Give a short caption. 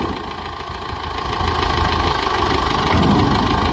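Farm tractor engine running steadily at low speed as the tractor is driven down off a trailer.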